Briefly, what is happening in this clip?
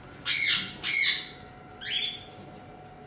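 Cockatiels calling in clusters of short, shrill, screeching whistles, some overlapping.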